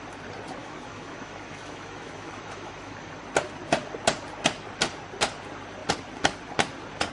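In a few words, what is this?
chopping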